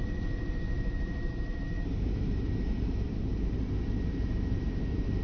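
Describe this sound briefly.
Helicopter engine and rotor noise heard inside the cabin.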